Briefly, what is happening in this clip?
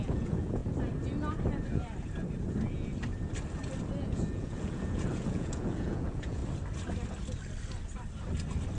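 Wind buffeting the microphone in a steady low rumble on an open boat, with water washing around the hull and a few faint scattered clicks.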